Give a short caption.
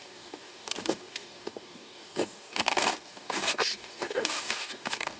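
Socket wrench loosening the head bolts on a Kawasaki ZX-7R cylinder head by hand: scattered clicks, metal clinks and short scrapes of the tool and bolts against the aluminium head, in irregular bursts with pauses between them.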